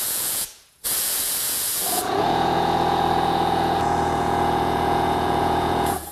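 Compressed air hissing out of a blow-gun nozzle, with a brief break under a second in. From about two seconds in, a Metabo HPT EC36DAQ4 36V brushless, oil-free 2-gallon cordless air compressor runs with a steady whine to refill the tank, then shuts off about six seconds in as it reaches cut-out pressure, ending its recovery cycle.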